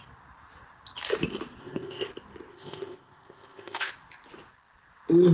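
Crisp pani puri shells crunching as they are cracked open and chewed: one loud crunch about a second in, then a run of smaller crunches. Near the end a short vocal sound from the eater, falling in pitch.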